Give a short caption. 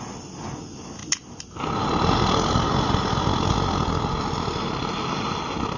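Petrol pressure burners of a Swiss military two-burner field stove running with a steady rushing hiss.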